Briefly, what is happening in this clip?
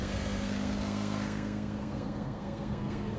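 Motorcycle engines running at speed with heavy wind and road noise from a moving car.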